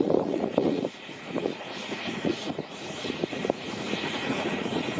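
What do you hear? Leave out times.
Steam rotary snowplow Xrotd 9213, built by SLM in 1910, working through deep snow, its steam cylinders driving the spinning wheel that throws the snow aside. The steady rushing, hissing din grows louder as it approaches.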